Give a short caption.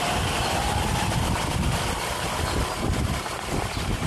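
Twin-tub portable washing machine's spin dryer started with its timer knob.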